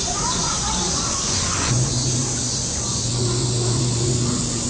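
Steady high-pitched buzzing of a summer cicada chorus, with a low hum underneath.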